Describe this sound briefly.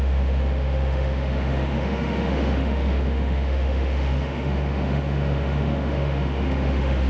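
Perkins diesel engine of a 1999 Kramer 808 wheeled excavator running as the machine drives, a steady low drone.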